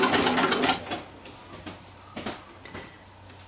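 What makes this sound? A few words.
sewing machine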